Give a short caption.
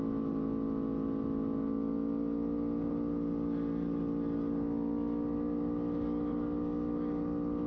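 Sport motorcycle engine running at a steady cruise, heard from the rider's seat with wind rumble.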